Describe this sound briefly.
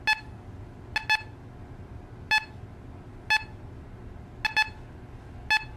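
Teknetics Gamma 6000 metal detector giving short, same-pitched target beeps as a coin is swept over its search coil.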